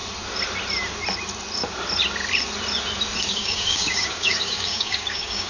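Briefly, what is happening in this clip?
Honeybees buzzing around an opened hive during an inspection: a steady hum of many bees.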